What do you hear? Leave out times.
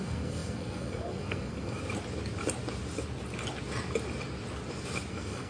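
A person chewing a mouthful of food, with soft irregular clicks and smacks.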